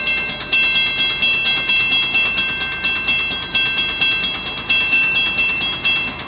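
Railroad grade-crossing bell ringing rapidly and evenly, about four strikes a second, as a train approaches.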